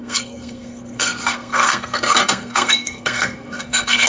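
Aluminium Z-mounting brackets clinking and scraping against each other and against the solar panel's aluminium frame as they are handled: a string of light, irregular metal knocks, most of them from about a second in.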